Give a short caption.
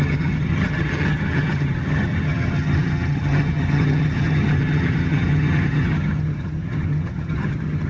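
Toyota Corolla GT rally car's engine at full throttle heard inside the cabin, its pitch climbing and dropping back at each gear change, over steady tyre and road noise.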